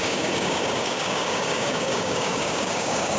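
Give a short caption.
Ocean surf breaking and washing up a sandy beach.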